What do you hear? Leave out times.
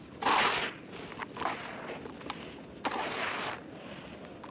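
Hands crushing and crumbling dry red dirt and sandy chunks in a tub: irregular bursts of gritty crunching as the crumbs fall back onto the pile.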